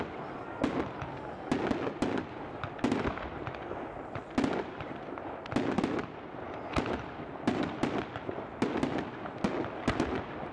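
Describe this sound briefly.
Fireworks display.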